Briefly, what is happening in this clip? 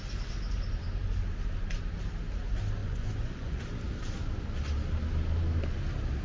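Road traffic on a city street: cars passing close by, under a heavy, uneven low rumble.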